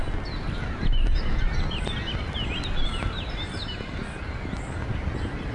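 Outdoor ambience of many birds chirping in quick short calls, over a low rumble. Two sharp clicks fall near the middle.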